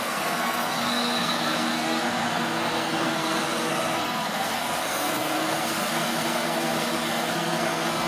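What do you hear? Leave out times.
John Deere 6190R tractor's six-cylinder diesel engine running steadily under load as it drags a silage trailer through deep mud.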